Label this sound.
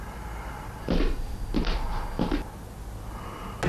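footsteps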